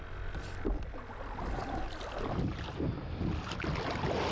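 Kayak paddle strokes splashing and water sloshing along the hull of a pedal kayak under way, with wind buffeting the microphone.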